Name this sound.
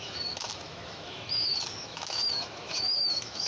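bird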